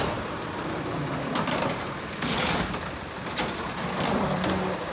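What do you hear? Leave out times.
Automated side-loader garbage truck at work with its engine running.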